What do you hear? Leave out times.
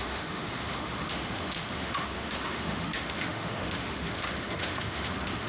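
Small hail falling on a wooden deck: a steady hiss with many sharp ticks of individual hailstones striking the boards and railing.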